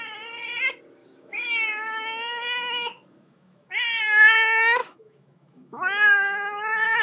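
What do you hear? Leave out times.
A young kitten mewing over and over: about eight high, drawn-out cries with short gaps between them.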